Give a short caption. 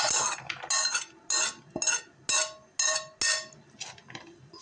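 Metal utensil scraping and knocking against an enamel bowl as sliced carrot and onion are scraped out into a frying pan.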